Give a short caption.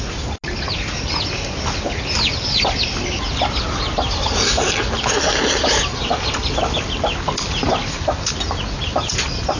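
Chickens clucking, with many short chirps and clicks.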